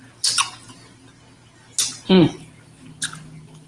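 Wet lip-smacking and mouth clicks from eating a sauced pork neck bone, three sharp smacks spaced a second or so apart, with a short voiced sound just after the second.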